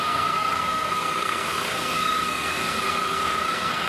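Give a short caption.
Handheld percussion massage gun running steadily against a person's lower back, its motor giving a continuous high whine over a fast buzzing.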